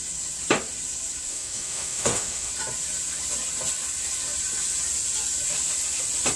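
Salted cod frying in hot oil in a stainless steel pot: a steady sizzle, with a few sharp knocks of a spatula against the pot as the fish is stirred.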